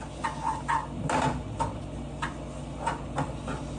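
Wooden spatula knocking and scraping against a nonstick frying pan as wheat flour is stirred into melted ghee, a series of short, irregular light clicks.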